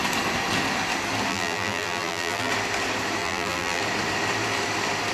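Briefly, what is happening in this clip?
Geepas countertop blender's motor running steadily at one speed, blending a fruit mixture in its jug.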